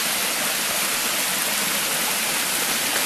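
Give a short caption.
Small waterfall and shallow stream, water running steadily over rock ledges.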